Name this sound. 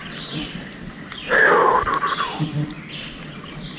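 bird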